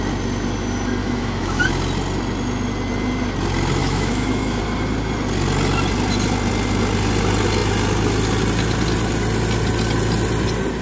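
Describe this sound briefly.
Diesel engine of a Caterpillar crawler bulldozer running steadily.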